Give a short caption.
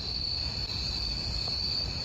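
Steady chorus of night insects, a continuous high trill that holds unchanged, over a low rumble.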